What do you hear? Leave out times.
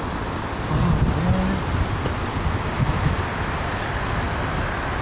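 Steady rumble of city street traffic, cars and buses passing.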